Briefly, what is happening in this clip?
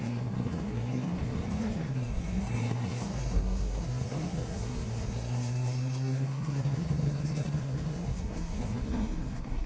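SOR NB12 city bus heard from inside the passenger cabin while under way: the engine and drivetrain run steadily under a constant rumble, the engine note rising and falling in places.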